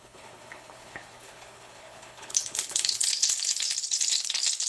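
Olive oil poured into a preheated cast-iron skillet, bursting into loud crackling sizzle about two and a half seconds in. The pan is hotter than the cook expected, and the oil is near its smoke point.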